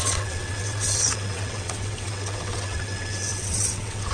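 An MST scale RC crawler's small electric motor and geared drivetrain whining softly as it creeps up wet rock, with a few short high chirps over it.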